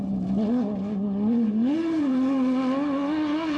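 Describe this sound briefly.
Porsche 911 (997) GT3 rally cars' flat-six engines at full throttle, several cars in turn. The pitch climbs hard through the gears and drops back at each upshift and on lifting off.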